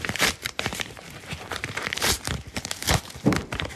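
A small brown mail package being torn open by hand: the packaging crinkles and rips in an irregular run of rustles and tears, with a few sharper rips along the way.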